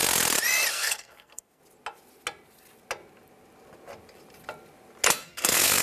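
Cordless brushless impact wrench with a 21 mm socket loosening and running out the wheel-hub bolts on the back of the steering knuckle. The first burst stops about half a second in and the second starts about four and a half seconds in. The pitch rises near the end of each burst as the bolt spins free, and there are a few light clicks and taps of the socket and metal in between.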